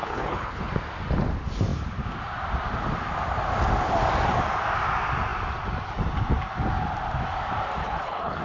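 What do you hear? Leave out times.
Street traffic noise mixed with wind rumbling on the microphone of a moving camera.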